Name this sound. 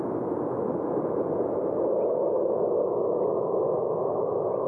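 jet airliner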